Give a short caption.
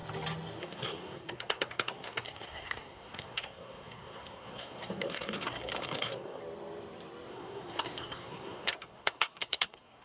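Socket ratchet wrench clicking in quick bursts.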